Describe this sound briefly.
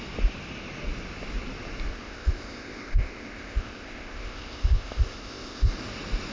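Steady rush of waterfall water.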